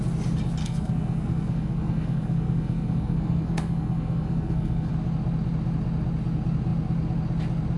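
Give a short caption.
A steady low hum, like an idling engine, runs under everything.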